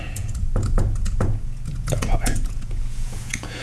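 Typing on a computer keyboard: keys clicking at an irregular pace as a file name is typed.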